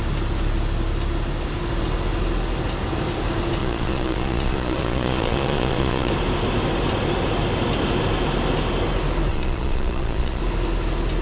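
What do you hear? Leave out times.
Heavy truck's diesel engine running steadily at low speed, heard from inside the cab as it tows a trailer.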